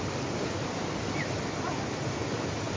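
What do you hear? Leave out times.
A fast, silt-laden mountain river in spate rushing over stones close by: a loud, steady roar of white water that never lets up.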